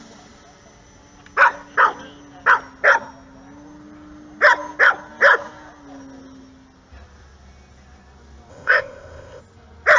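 A dog barking: about ten sharp barks in twos and threes, with pauses of a second or more between the groups.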